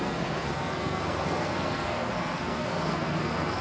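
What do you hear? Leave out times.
Livestock truck's engine running steadily at low revs as the truck reverses slowly.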